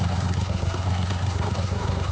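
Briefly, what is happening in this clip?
Mud Buddy HDR 40 EFI fuel-injected surface-drive mud motor running steadily under way.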